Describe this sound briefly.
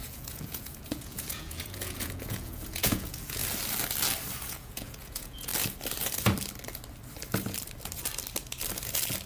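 Plastic wrapping on a Hairdorables doll package crinkling and crackling as it is peeled and torn off by hand, with irregular sharp snaps throughout.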